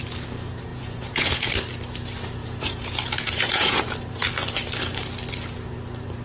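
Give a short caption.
Intermittent crinkling and rustling as cheese slices are handled and laid over a casserole in a disposable aluminum pan, with a couple of sharp clicks. A faint steady hum runs underneath.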